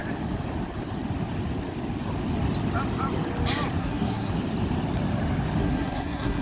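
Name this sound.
wind noise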